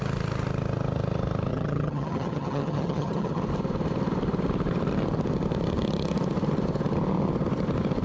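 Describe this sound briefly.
Minibike engine running continuously.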